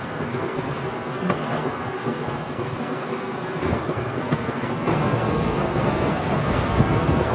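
Steady din of workshop machinery running, becoming louder and deeper about four and a half seconds in, with a few faint knocks.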